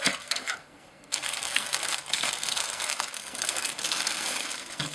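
Plastic bag of model-kit parts crinkling as it is handled. It starts with a sharp click, pauses briefly about a second in, then crackles on steadily.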